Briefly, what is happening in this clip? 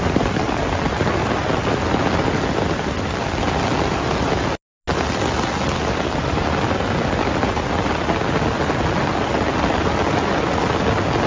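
Heavy rain pouring steadily onto pond water and foliage, a dense even hiss.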